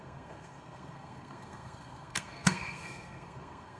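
Two sharp knocks about a third of a second apart, the second louder with a brief ring, over a faint steady hum.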